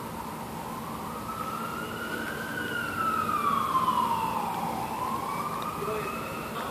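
An emergency vehicle siren wailing, its pitch rising and falling slowly in long sweeps, loudest about three and a half seconds in.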